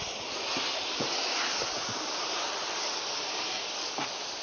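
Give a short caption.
Garden hose spray nozzle hissing steadily as its jet of water rinses degreaser soap off a plastic car bumper.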